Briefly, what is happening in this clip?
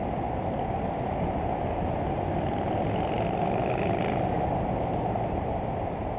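Steady low rumble of wind buffeting a microphone high up on a crane hook.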